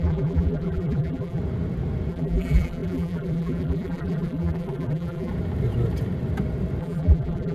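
Steady low rumble of a car's engine and tyres, heard from inside the moving car's cabin, with a few faint ticks.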